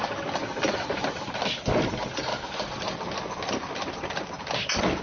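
A one-third-scale 5 HP Galloway hit-and-miss model engine running and firing with a sharp pop twice, about three seconds apart. Between the pops there is a steady mechanical clatter from the belt-driven scale grist mill's works.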